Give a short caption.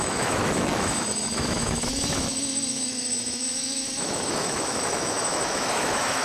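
FPV racing quadcopter's motors and propellers whining with rushing wind, as picked up by the drone's onboard camera.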